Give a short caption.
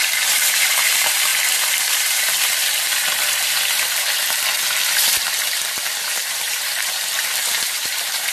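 Fish pieces frying in hot oil in a pan.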